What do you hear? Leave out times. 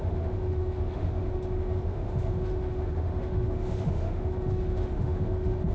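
JR KiHa 40 diesel railcar's engine idling steadily while the railcar stands at the platform: a low rumble with a constant hum.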